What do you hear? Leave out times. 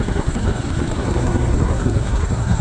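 CH-47F Chinook tandem-rotor helicopter in flight, heard from on board: the rotors and twin turbine engines make a loud, steady, dense noise with a thin high whine throughout.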